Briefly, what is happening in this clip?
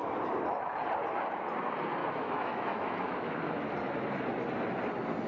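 Loud, steady jet engine noise from a formation of F-16 fighter jets flying overhead.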